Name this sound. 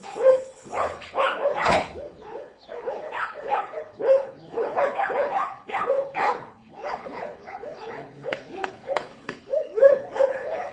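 dog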